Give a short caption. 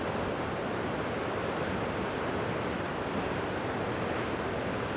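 Steady rushing wash of ocean surf, even and unbroken.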